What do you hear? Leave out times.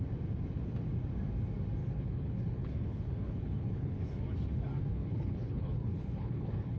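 Steady cabin roar of an Embraer 195 climbing after take-off: its two GE CF34 turbofans and the airflow over the fuselage make a heavy, even rumble with a faint steady whine on top.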